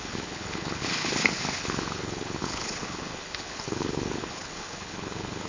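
Domestic cat purring close up, faint and pulsing in waves with its breathing. A short hiss and a sharp click come about a second in.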